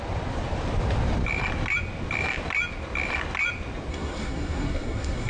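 Car alarm sounds from a sound-art car alarm system: short chirping alarm tones repeating about once a second, three in a row in the middle and another near the end, over a low rumbling noise.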